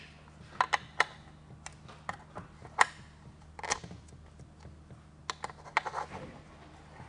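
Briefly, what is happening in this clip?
Light, irregular clicks and taps of small metal headset parts and a hex key being handled and fitted at a bicycle frame's head tube.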